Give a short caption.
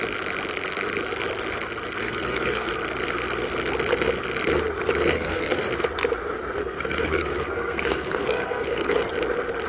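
Muffled underwater water noise in a swimming pool, picked up by a submerged camera.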